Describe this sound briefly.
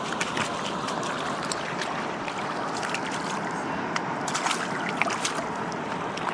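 Shallow, rocky river running: a steady rush of water over stones, with small scattered splashes and trickles.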